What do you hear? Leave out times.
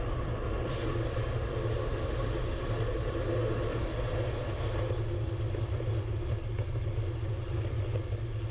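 Wind buffeting the microphone of a handlebar-mounted action camera on a moving road bike: a loud, steady low rumble with tyre hiss on asphalt.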